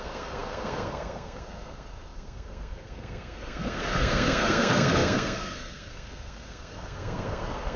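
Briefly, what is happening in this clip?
Calm Mediterranean sea waves breaking on a sandy beach.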